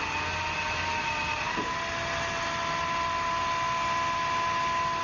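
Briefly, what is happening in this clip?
A machine motor running with a steady high whine.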